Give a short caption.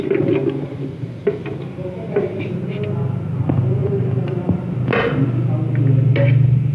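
Star fruit slices being scooped by hand from a plastic bowl and dropped into a steel mixer jar: scattered knocks and taps of fruit and fingers against the containers.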